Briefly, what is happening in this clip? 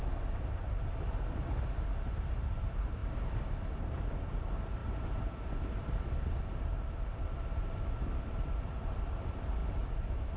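Wind rushing over the microphone and tyre noise from a 3000-watt DIY e-bike riding at about 45 on the speedometer, with a steady thin whine from its drive throughout.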